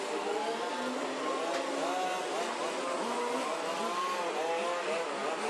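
Several large-scale RC race cars' small two-stroke petrol engines revving up and down together, their pitch rising and falling again and again over a steady hiss as the cars lap the track.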